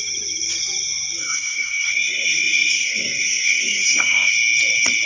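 Night insect chorus: a steady, high-pitched drone of several overlapping pitches, with a few faint clicks and rustles of handling close by.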